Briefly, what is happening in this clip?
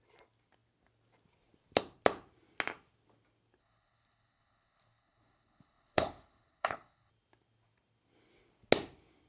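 Hand hammer striking a small rounded punch into a red-hot 4140 steel die block on the anvil, sinking little dimples.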